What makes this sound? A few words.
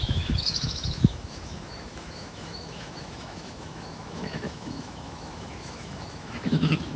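lamb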